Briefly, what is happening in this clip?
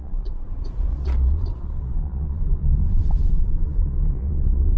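2024 MG3 Full Hybrid+ on the move.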